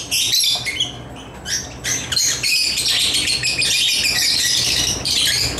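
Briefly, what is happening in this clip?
African lovebirds chattering: a dense stream of rapid, high-pitched chirps, almost unbroken apart from a few short lulls.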